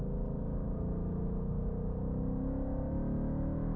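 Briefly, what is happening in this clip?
Ford Mustang's engine under hard acceleration, heard from inside the cabin: its pitch climbs through each gear and drops sharply at each shift or lift, several times over.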